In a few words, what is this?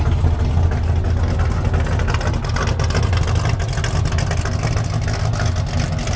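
car engine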